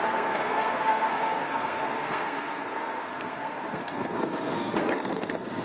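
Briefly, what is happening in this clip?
Two CSX diesel locomotives running light past, engines and wheels on the rails, with a steady high whine through the sound.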